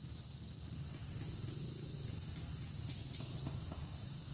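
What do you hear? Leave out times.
Steady high-pitched chorus of insects.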